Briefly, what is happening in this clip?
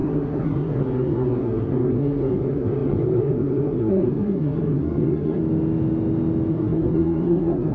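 Dodge Charger Hellcat's supercharged 6.2-litre V8 running at a steady pitch.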